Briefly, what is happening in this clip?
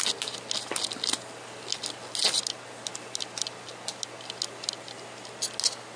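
Irregular light clicks and ticks, some in quick clusters, over a steady low hum.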